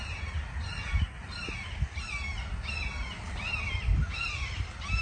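Hawks calling: a series of short, high cries that slide downward in pitch, about two a second.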